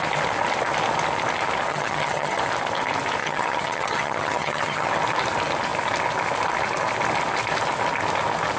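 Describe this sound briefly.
Water boiling in a metal pot of corn on the cob, squash and peanuts in their shells: a steady bubbling crackle and hiss with a thin steady tone underneath.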